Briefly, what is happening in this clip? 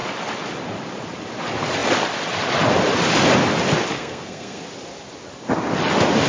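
Ocean surf.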